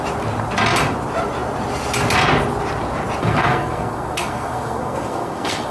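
A handful of light knocks and scraping clanks, spaced a second or so apart, as a mountain bike is set down into a 1Up double hitch bike rack and the rack's metal arms are slid in against its wheels.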